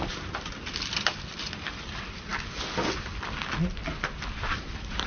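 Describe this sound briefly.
Scorched leaves covering an umu (Samoan earth oven) rustling and crackling irregularly as hands pull them back.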